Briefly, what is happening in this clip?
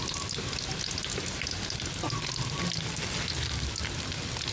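Breaded baby duck eggs (balut) deep-frying in hot oil.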